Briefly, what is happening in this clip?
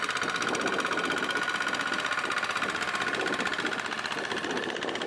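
Single-cylinder Kubota RT120 diesel of a two-wheel walking tractor running under load with a rapid, steady knock while pulling a loaded trailer through mud.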